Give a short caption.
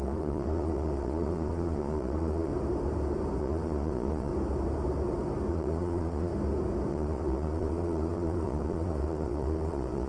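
Steady cabin noise of an airplane in flight: the constant rush of engines and airflow heard from inside the cabin, deep and unbroken, with a faint steady hum underneath.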